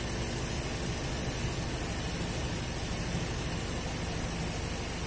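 Sewing machine running at speed for free-motion embroidery, the needle stitching fill into hooped fabric: a loud, steady mechanical whir with a fast low rumble.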